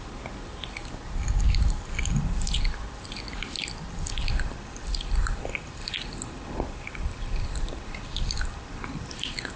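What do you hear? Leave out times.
ASMR mouth sounds close to the microphone.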